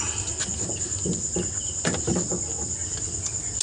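Crickets trilling steadily, with faint scattered clicks and one sharp click near the end as pliers work on a battery terminal.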